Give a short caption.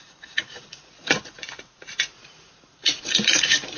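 Screwdriver and hands working on an aluminium floodlight housing: scattered clicks and metallic clinks of the tool, screws and loose metal parts against the casing.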